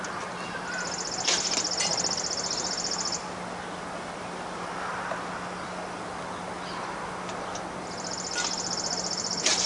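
Film camera taking two pictures about eight seconds apart. Each is a sharp shutter click inside a high, whirring buzz of the motor winding the film on, lasting about two seconds.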